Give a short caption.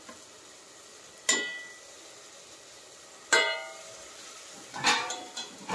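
Sliced onions sizzling in hot oil in a stainless steel pot while a steel spoon stirs them, scraping and clicking against the pot in many short strokes.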